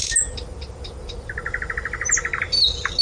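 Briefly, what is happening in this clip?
Nightingale singing.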